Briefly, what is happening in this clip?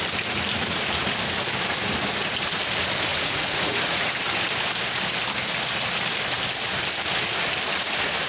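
Heavy thunderstorm downpour: rain pouring down steadily and hard, an even, unbroken hiss of rain on a roof and concrete.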